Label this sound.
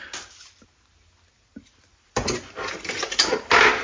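plastic handling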